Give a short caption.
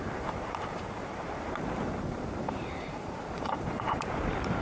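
Airflow rushing over the microphone of a camera carried in flight under a paraglider, rising and falling.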